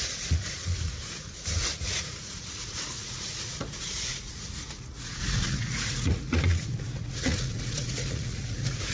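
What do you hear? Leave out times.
Thin plastic bags crinkling and rustling as they are pulled off a plastic exhaust fan housing by hand, with a few dull knocks of the housing being handled.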